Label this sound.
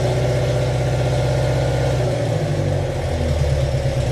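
car engine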